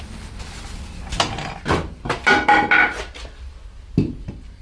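Handling of a used BMW K100 motorcycle transmission's aluminium casing: plastic bag rustling and a cluster of clinks and rattles with a brief metallic ring about two and a half seconds in, then a single thunk a little after four seconds as the gearbox is set down on the floor.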